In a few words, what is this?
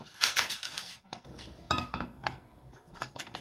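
angle grinder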